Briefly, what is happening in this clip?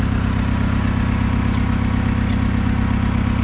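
An engine idling steadily, with a few faint clicks scattered through it.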